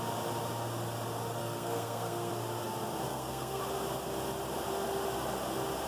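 Steady rushing roar of the Rain Vortex, a tall indoor waterfall pouring through the roof of a glass dome, with a faint low hum that shifts in pitch about two and a half seconds in.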